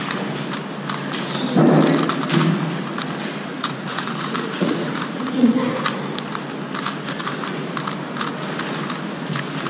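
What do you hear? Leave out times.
Megaminx puzzle being turned quickly by hand, a continuous patter of small plastic clicks, with a few louder knocks.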